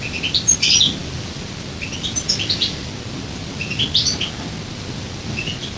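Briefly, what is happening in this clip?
Small bird chirping in repeated short bursts of high notes throughout. Wing flaps of a sparrowhawk hopping between its perch and the glove.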